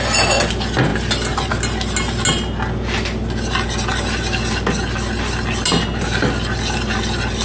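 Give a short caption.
Wire whisk stirring melted butter and powdered sweetener in a stainless steel saucepan, its wires scraping and clicking against the pan at irregular moments over a steady low hum.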